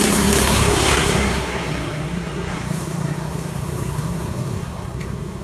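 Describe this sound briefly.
A motor vehicle driving past.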